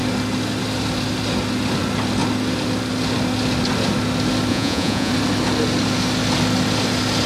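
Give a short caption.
Tractor engine running at a steady speed, driving a bale processor that shreds straw and blows it out as bedding.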